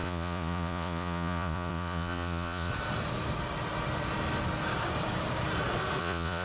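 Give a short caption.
Six-cylinder diesel engine of a 1986 John Deere 790 excavator running steadily as the hydraulics work the boom and bucket.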